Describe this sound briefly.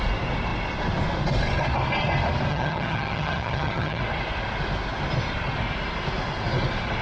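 Container freight train rolling past.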